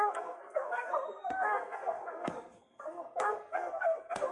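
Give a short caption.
A pack of hunting hounds barking and baying at a treed mountain lion, many voices overlapping without a break.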